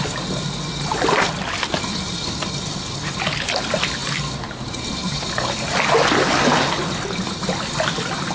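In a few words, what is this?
pool brush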